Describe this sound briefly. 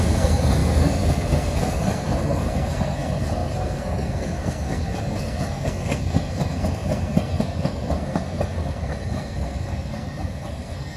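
Freight train cars rolling past.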